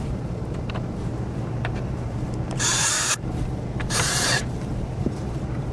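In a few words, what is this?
cordless drill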